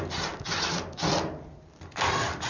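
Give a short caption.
Power drill/driver backing out screws from a dryer's front drum assembly: the motor whirs in about five short bursts, one screw after another.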